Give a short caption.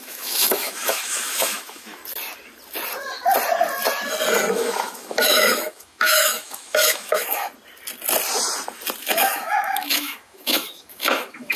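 Chickens: a rooster crowing and hens clucking, over many irregular sharp taps and knocks.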